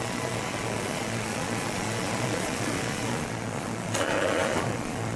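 Mighty Viper PRW-5340 CNC bridge mill milling aluminum plate under coolant, a steady mechanical hum with a constant low drone. Near the end there are two louder rushing bursts about a second apart.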